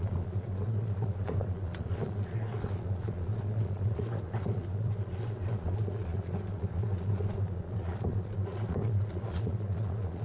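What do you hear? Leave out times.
Wire whisk stirring wet pancake batter in a bowl: a soft, wet slopping with several sharp taps of the whisk against the bowl.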